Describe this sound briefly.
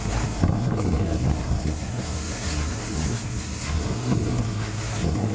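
Small passenger ferry's engine running with a steady low hum, with wind buffeting the microphone on the open deck.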